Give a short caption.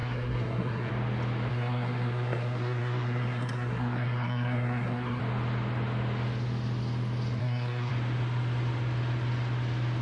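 Gas chainsaw running steadily at high speed while cutting through a large oak trunk, with an even, unbroken engine note.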